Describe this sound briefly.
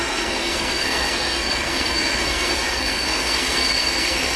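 Freight train of grain hopper cars rolling steadily over a steel girder bridge.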